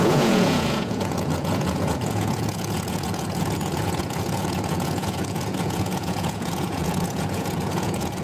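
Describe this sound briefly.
Dragster engine idling loudly with a steady, lumpy note.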